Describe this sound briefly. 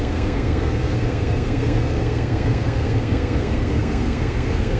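John Deere combine harvester running, heard from inside the cab: a steady low engine drone with faint steady whine tones.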